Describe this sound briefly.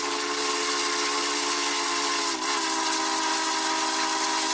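Union Pacific 844's steam whistle blowing long blasts, several notes sounding together as a chord.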